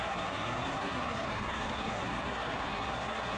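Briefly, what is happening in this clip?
Twelve-wheel dump truck's diesel engine running while its hydraulic hoist tips the loaded bed.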